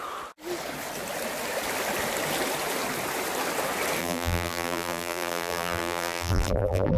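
Shallow, rocky mountain stream rushing steadily over stones, heard close to the water. About six and a half seconds in there is a burst of loud splashing and knocking, and then the sound suddenly turns dull and muffled as the phone recording it goes under the water.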